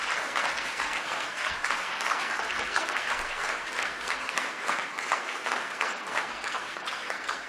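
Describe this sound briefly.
Audience applauding.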